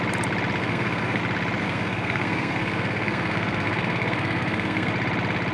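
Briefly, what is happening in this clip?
Wooden fishing boat's engine running steadily under way.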